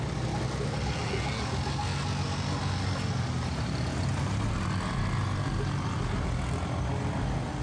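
Several small motorcycle engines running together as a group of riders pulls away.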